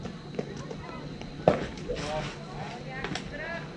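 One sharp smack from a pitched baseball's impact, a little before halfway, followed by voices calling out at the field.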